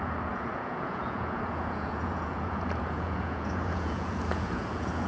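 Steady outdoor background noise with a low, even hum, with two faint ticks near the end.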